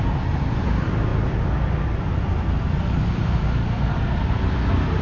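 Busy street ambience: a steady rumble of motor traffic with faint voices in the background.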